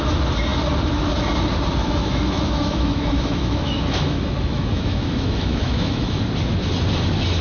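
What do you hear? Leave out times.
CSX diesel freight train coming out of a tunnel and rolling past.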